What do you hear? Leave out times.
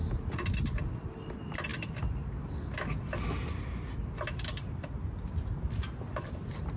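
Ratchet wrench clicking and clinking in short, irregular runs as it snugs a car's oil drain bolt by hand.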